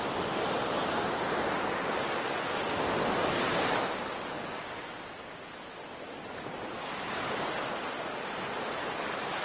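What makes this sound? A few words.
ocean waves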